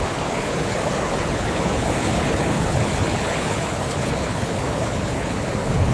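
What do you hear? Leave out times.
Wind blowing on the microphone over the steady rush of breaking sea waves.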